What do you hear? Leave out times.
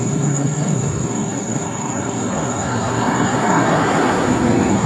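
Outdoor ambience: a steady high-pitched insect drone.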